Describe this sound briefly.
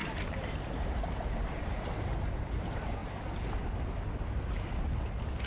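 Wind buffeting the microphone, a steady low rumble.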